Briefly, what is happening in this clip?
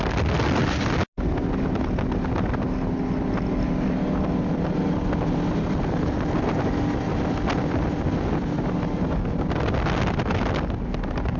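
High-performance offshore powerboat engines running at speed, with wind buffeting the microphone.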